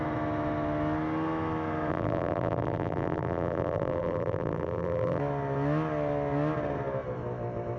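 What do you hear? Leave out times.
Arctic Cat snowmobile engines running under way.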